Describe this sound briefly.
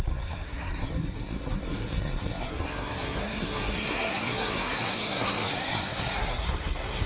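Airbus A400M's four TP400 turboprops and eight-bladed propellers running as the aircraft flies low past, a steady loud drone with low rumble and a high whine that sags slightly in pitch as it passes.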